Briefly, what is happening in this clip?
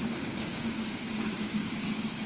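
Bangladesh Railway intercity express passing at speed: the diesel locomotive and a long rake of passenger coaches make a steady rumble of wheels on rails.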